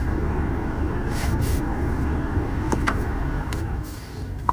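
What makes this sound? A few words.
car engine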